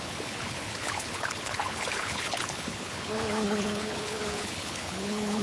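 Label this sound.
insect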